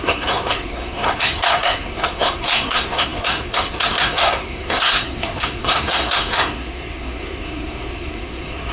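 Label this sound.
painting strokes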